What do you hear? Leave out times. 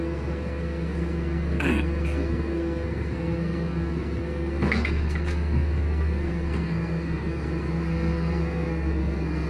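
Hydraulic static pile driver's power unit running with a steady hum at a constant pitch.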